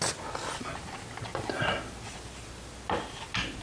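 Sharp clicks and small scrapes of a metal hand tool pressing against the Stihl 180 chainsaw's plastic housing as a tight rubber dampener plug is forced into place. There is one loud click about a quarter second in and two more about three and three and a half seconds in.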